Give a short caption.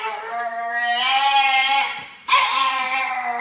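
French bulldog howling in three long, wavering, drawn-out calls, one straight after another.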